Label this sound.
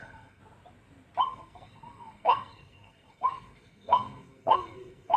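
animal call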